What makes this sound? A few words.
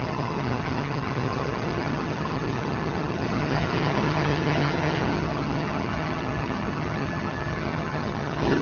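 tractor engine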